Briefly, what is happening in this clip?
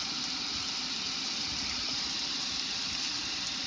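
A stream of water splashing onto a metal gas grill and running off it in a steady hiss.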